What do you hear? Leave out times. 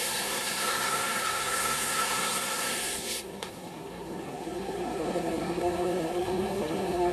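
Bandsaw cutting through a thick glued-up block of wood, the blade hissing steadily through the cut.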